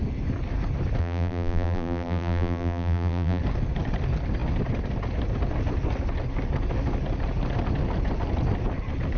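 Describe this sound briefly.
Wind rushing over the camera microphone while mountain bike tyres roll over a dry dirt and rock trail, with the bike rattling over bumps.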